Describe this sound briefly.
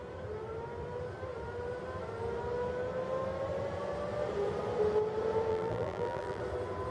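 Trenord double-deck electric multiple unit passing close by: a steady rumble of wheels on rail.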